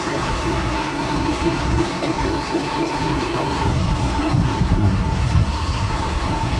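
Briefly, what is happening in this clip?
Jet airliner noise.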